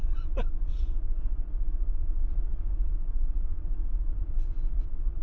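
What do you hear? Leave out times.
Fiat Fiorino van's engine idling while stopped, a steady low rumble heard inside the cab with a faint constant hum over it.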